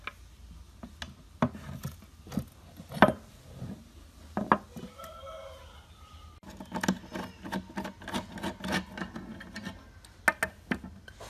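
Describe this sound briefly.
Small metal parts of a rusty staple gun clinking and knocking as they are handled on a wooden bench.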